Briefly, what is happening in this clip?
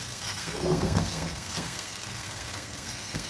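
Chicken, onion and capsicum filling in pizza sauce sizzling steadily in a non-stick frying pan while a wooden spatula stirs it, scraping and tapping against the pan.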